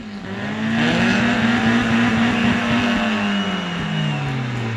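Drift car's engine heard from the passenger seat during a slide: it picks up from a dip just at the start, climbs and holds high revs, then falls away over the last couple of seconds. A faint high whine rises over it about three seconds in.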